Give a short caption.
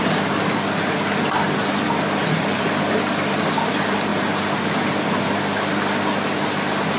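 Steady trickle and splash of aquarium water circulating through a filter, with a low steady hum underneath and a few short sharp clicks.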